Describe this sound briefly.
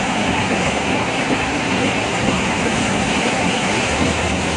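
Steady interior noise of an MSRTC state-transport diesel bus under way, heard from inside the driver's cabin: engine drone mixed with road noise.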